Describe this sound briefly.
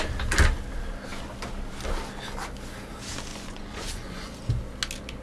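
Trading card boxes and packs being handled and opened: scattered light clicks and knocks, a few heavier thumps, and soft rustling of packaging.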